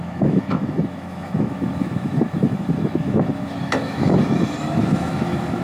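Diesel engines of heavy tracked machinery, a pipelayer and an excavator, running in the background under gusts of wind buffeting the microphone. A sharp knock about three and a half seconds in.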